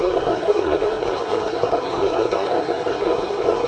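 Older Ecotec A3 pellet burner firing a wood boiler at near-full output: a steady, even running noise that does not change.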